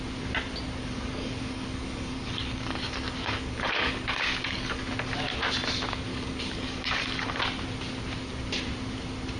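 Students writing notes: pens and pencils scratching, with paper and desk rustles and taps. They come as scattered short scratches, mostly in the middle of the stretch, the loudest about four seconds in, over a steady low hum.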